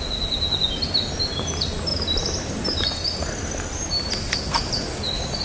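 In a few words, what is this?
bird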